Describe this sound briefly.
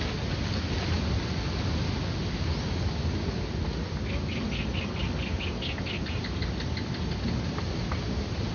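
Steady low background rumble.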